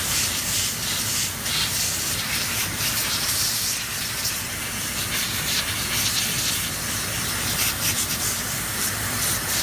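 A jet of compressed air hissing loudly and steadily into an open desktop computer case to blow out dust, the rush wavering as the jet plays over the parts.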